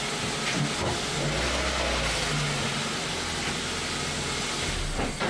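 Car engine running, with a steady rushing hiss over a low drone that shifts in pitch, and a few sharp clicks about half a second in and again near the end.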